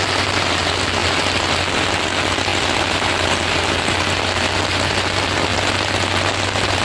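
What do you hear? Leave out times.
Steady rain falling on garden plants, an even hiss.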